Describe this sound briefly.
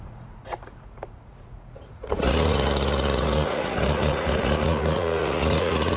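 A few light knocks.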